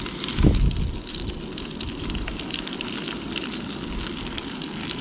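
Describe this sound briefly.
Food sizzling in a pan on a portable gas stove: a steady crackling fry over a low rush.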